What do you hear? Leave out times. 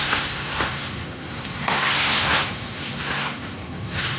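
Rustling of a long, heavy embroidered gown and soft footsteps as a woman walks across a room.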